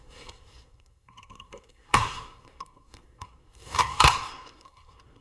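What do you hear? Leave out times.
Thin waste strips being snapped out of sawn slots in Valchromat (dyed fibreboard) panels.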